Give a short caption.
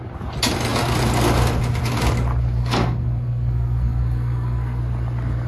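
Ford F-550's V10 gas engine idling with a steady low hum.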